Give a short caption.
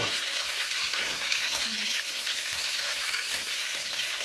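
Breaded chicken schnitzel deep-frying in hot oil in a pot.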